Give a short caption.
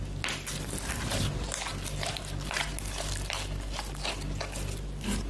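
Glossy slime being squeezed and kneaded by hand, making irregular sticky clicks and squelching pops.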